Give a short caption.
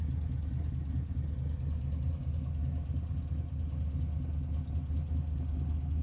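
Chevrolet Monte Carlo's engine idling steadily with a deep, even rumble, the revs holding without change.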